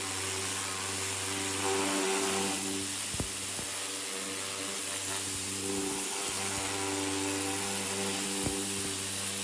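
Pressure washer running steadily, its jet hissing as it strips paint loosened by an alkaline paint-removal bath off a steel car fender. A steady machine hum sits under the spray, with a few sharp ticks.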